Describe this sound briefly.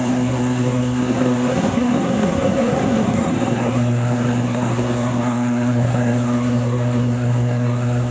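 Lycoming AEIO-580 six-cylinder aerobatic engine and propeller of an Extra 300, heard from inside the cockpit: a steady loud drone with a hiss of airflow.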